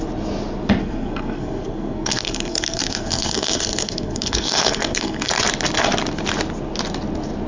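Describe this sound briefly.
A foil hockey card pack being torn open and crinkled by hand.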